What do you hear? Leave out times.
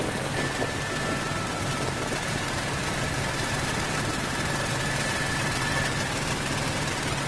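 Tour helicopter in flight heard from inside the cabin: steady rotor and engine noise, with a thin high whine that fades in and out.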